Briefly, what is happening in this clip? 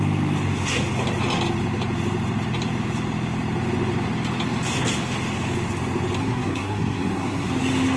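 Tata tipper truck's diesel engine running steadily while it drives the Hyva hydraulic hoist that lifts the loaded body to dump mud.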